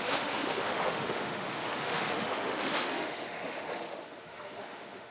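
Sea surf washing against shore rocks, with wind on the microphone: a steady rush with a few louder surges, fading away over the last couple of seconds.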